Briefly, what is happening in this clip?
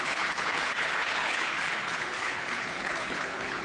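Audience applauding the result of a bout.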